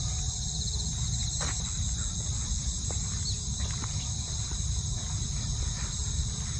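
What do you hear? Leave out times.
Steady, high-pitched drone of a summer insect chorus, over a low rumble.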